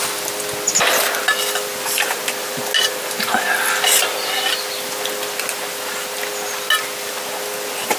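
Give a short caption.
Scattered clinks and scrapes of dishes and eating utensils during a meal.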